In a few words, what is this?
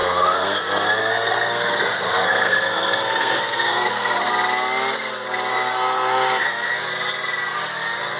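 brushcutter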